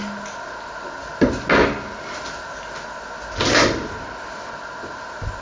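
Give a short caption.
Kitchen cupboard doors being opened and shut, heard as a series of knocks and bangs.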